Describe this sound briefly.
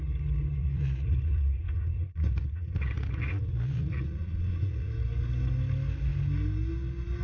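Onboard sound of a small electric race car driving, picked up by a camera mounted on the car: a steady low rumble of road and wind noise.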